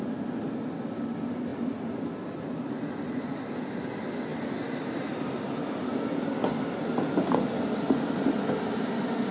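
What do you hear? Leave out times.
Tatra T3 trams running slowly over street track, a steady rumble with wheels squealing in thin high tones that glide in pitch on the tight curves.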